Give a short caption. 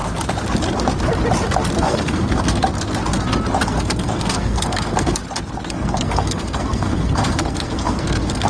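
A harness horse's hooves clip-clopping on a sealed road as it pulls a hundred-year-old buggy, over a steady rumble of the buggy's wheels on the road.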